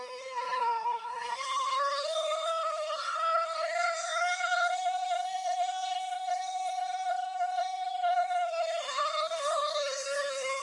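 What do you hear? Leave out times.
Federal Signal 2001-130 rotating outdoor warning siren sounding the attack signal, a wail.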